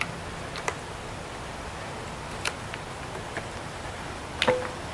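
A few faint clicks and taps from handling the model glow engine's stand and controls, the sharpest near the end with a brief ringing note; the engine is not running.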